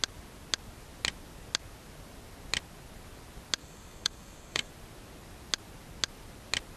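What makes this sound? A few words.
mouse click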